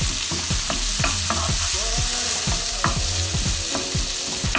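Sliced red onion, garlic and ground black pepper sizzling in oil in a non-stick wok, stirred with a wooden spatula that scrapes and taps against the pan. A steady sizzle runs under the stirring, with a few sharper knocks of the spatula.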